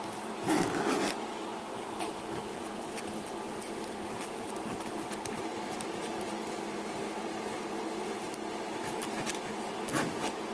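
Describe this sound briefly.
Small metal palette knife scraping and spreading oil paint across a canvas.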